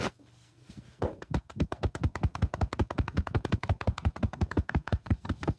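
Percussive back massage: the barber's fists drumming rapidly on the customer's back through a towel, an even run of sharp blows at about eight or nine a second, starting just over half a second in.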